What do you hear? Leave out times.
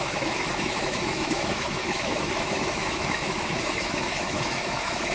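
Steady rushing outdoor background noise with no distinct events.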